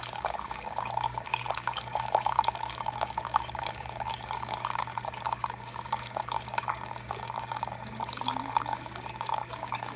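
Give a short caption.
Single-serve coffee maker pouring a thin stream of coffee into a ceramic mug: a steady patter of liquid over a low, even machine hum.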